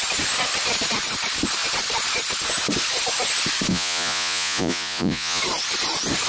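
Handheld electric disc sander with a 60-grit disc running against plywood: a steady hiss of abrasive on wood over a high motor whine. The whine falls in pitch about four and a half seconds in and then climbs back, and there are a couple of knocks around then.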